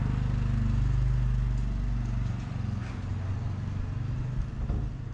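A motor vehicle's engine running close by with a steady low hum, fading away about two seconds in and leaving the noise of street traffic.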